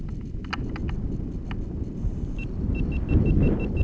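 Wind buffeting the helmet-camera microphone, a loud low rumble, with a few light clicks. From about two and a half seconds in comes a run of short, evenly spaced high beeps.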